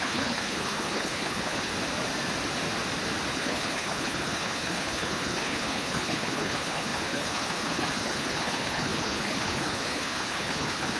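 Water rushing steadily over Brooks Falls, a low, wide river waterfall, making an even, unbroken noise.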